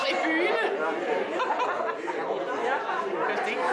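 Several people talking at once in a large hall: overlapping conversation and chatter.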